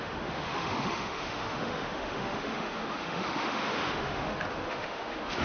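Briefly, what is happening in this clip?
Surf breaking and washing up the beach.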